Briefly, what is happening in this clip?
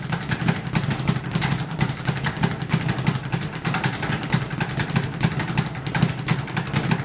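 A speed bag being punched fast and without a break: a continuous rapid rattle of the leather bag striking its rebound board, over a low steady hum.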